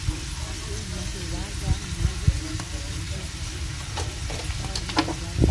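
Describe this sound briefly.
Garlic, onion, chili and mushrooms sizzling steadily in a nonstick frying pan as they sauté.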